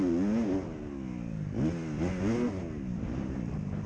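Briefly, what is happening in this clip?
Motocross bike engine under hard riding, revving up and dropping back again and again as the rider works the throttle and gears, with brief dips where the throttle is shut off.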